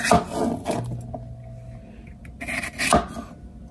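Kitchen knife slicing a mini bell pepper on a plastic cutting board: the blade knocks sharply on the board twice, about three seconds apart, each time with a short burst of cutting noise.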